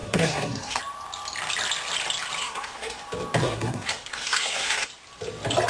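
Bath water splashing and being poured over a baby in a tub, coming in several surges with low bumps.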